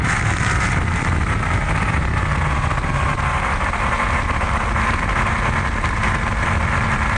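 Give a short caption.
Yamaha MT-10's crossplane inline-four engine at track speed, its revs falling and rising through corners.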